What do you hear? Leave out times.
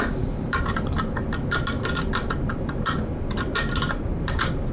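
Typing on a laptop keyboard.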